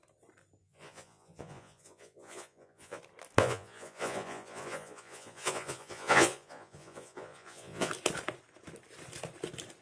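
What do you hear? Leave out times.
Tape-wrapped cardboard parcel being cut and torn open with a kitchen knife: scraping, ripping cardboard and tape, with several sharp rips and knocks along the way.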